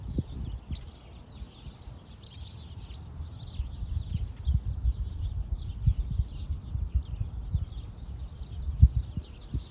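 Wind gusting against the microphone in low, uneven rumbles and thumps, the strongest about eight and a half seconds in, with small birds chirping steadily in the background.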